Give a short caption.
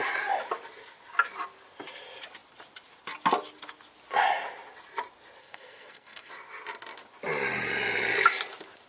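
Scattered clicks and metal clinks from pliers and hands working on the engine, with rubbing and scraping as a spark plug wire boot is worked loose.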